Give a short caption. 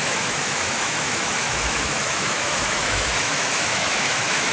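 Small waterfall cascading over rocks into a pool: a steady, even rush of falling and splashing water.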